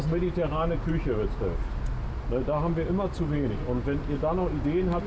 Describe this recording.
We are joining here a guided tour through the city’s art and artists’ quartiers, the “Martin-Luther Viertel” in Hamm. Chairman Werner Reumke leads members of the area’s support associations (“Förderverein des Martin-Luther-Viertels”) through the neighborhood. Only two weeks to go till the big annual Arts-Festival “La Fete”… Wir folgen hier einer ausserordentlichen Stadtführung durch das Martin-Luther-Viertel, das Kunst und Künstlerviertel der Stadt. Werner Reumke, Vorsitzender des Fördervereins begeht das Quatier zusammen mit Vereinsmitgliedern. Nur noch zwei Wochen bis zum grossen jährlichen Kunst- und Kulturfest “La Fete”… recordings are archived at: